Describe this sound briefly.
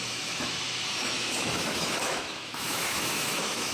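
Automatic rotary pouch packing machine running: a steady hiss of compressed air with scattered mechanical clicks and knocks from its grippers and mechanisms.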